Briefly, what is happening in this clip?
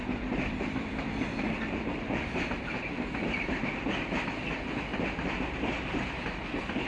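A long freight train of loaded Eaos open coal wagons rolling past, the wheels clattering steadily over the rail joints.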